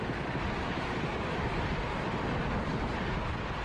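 Gatimaan Express coaches passing at speed on the adjacent track, close by: a loud, steady rush of wheel and rail noise.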